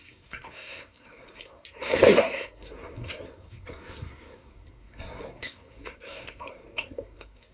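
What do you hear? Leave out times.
Close-up eating sounds of rice and dal eaten by hand: wet chewing and lip smacking, with fingers squishing rice on a plate. Four louder short mouth sounds stand out, spread through.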